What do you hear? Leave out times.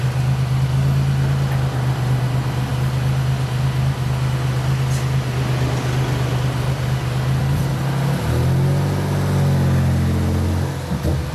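Nissan Fairlady Z (Z31 300ZX) engine breathing through aftermarket headers and a one-off exhaust, idling with a steady deep note.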